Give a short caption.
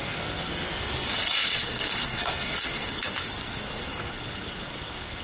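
Small model-kit wall pieces being handled and fitted together on a tabletop.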